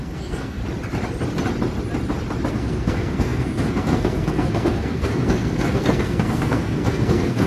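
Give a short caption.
New York City subway train of R62A cars running along a steel elevated viaduct: a loud, steady rumble with wheels clicking over the rail joints.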